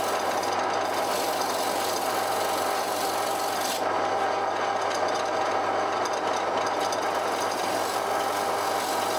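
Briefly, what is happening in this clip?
A few knocks.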